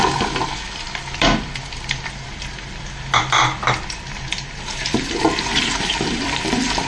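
Chopped red onions dropped into hot oil in an aluminium pot and stirred with a wooden spoon, sizzling more steadily in the second half. Two sharp knocks against the pot, about one and a half and three and a half seconds in.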